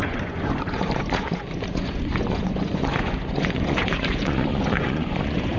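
Wind buffeting the microphone of a bike-mounted action camera as a mountain bike rides fast over a dirt track, with a steady rumble of knobby tyres on the loose surface and frequent sharp rattles from the bike jolting over bumps.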